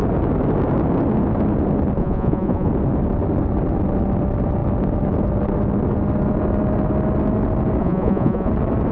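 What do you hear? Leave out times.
Motorcycle engine running steadily at highway cruising speed, under heavy wind rush.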